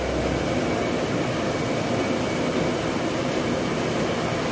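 Corn grinding mill running steadily at full work, a loud, even mechanical noise as corn is milled into grits.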